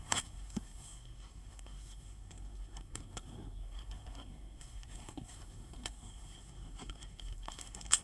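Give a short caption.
Paper backing card tearing and the clear plastic blister crinkling as a blister-packed tool is opened by hand.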